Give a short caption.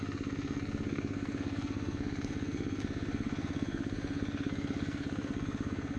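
An old water pump's engine running steadily at a constant speed, pumping water, slowly growing a little louder.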